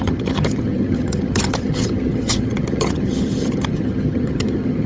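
A foil trading-card pack being pulled from its cardboard box and torn open: scattered sharp crinkles and clicks of the wrapper, with a short rustling tear about three seconds in. A faint steady hum sits underneath.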